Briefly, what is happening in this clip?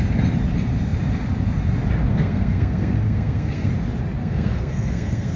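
CSX freight train's cars rolling past: a steady low rumble of wheels on rail.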